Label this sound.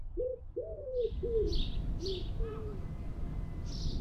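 dove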